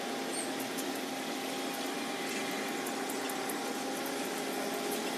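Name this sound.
car washing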